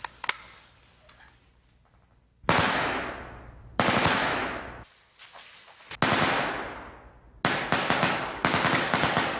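Automatic gunfire: about five bursts of rapid fire, starting about two and a half seconds in. Each begins sharply and trails off in echo, and the last two run into each other.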